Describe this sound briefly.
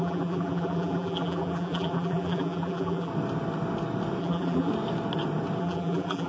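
Britânia air fryer running, its fan and heater giving a steady hum, with a few faint clicks as its dial is handled.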